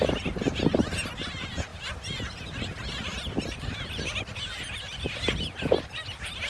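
A flock of seabirds at a beach nesting colony calling constantly: many short, overlapping high chirps and yaps at once, over a low rumble of wind and surf.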